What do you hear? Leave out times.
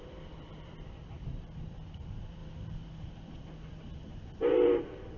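Steam whistle of Nickel Plate Road 765, a 2-8-4 Berkshire locomotive, blowing a chord of several tones.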